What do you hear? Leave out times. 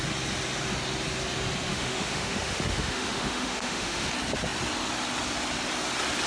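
Surf washing onto the beach and wind on the microphone, over a steady low engine hum.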